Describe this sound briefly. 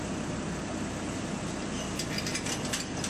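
Steady, loud drone of heavy machinery with a constant low hum.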